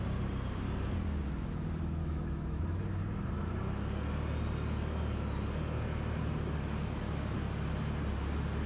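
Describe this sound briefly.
Can-Am Renegade 1000 ATV's V-twin engine running steadily under way, with water spraying off the tyres as it drives through a shallow muddy creek.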